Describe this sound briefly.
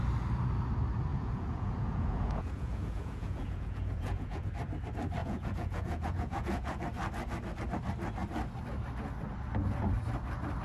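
Vehicles passing on a road, two swelling and fading, over a steady low rumble.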